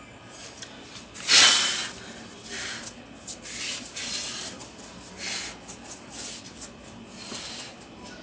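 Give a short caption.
Cloth wiping across the glossy screen of an LED TV, a series of short irregular swishes.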